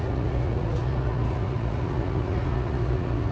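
Steady low machine hum, with a few faint light clicks about half a second in.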